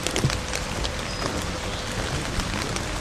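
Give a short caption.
Steady rain falling, with many irregular taps of drops landing close by.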